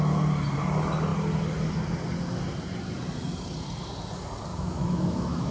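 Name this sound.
scooter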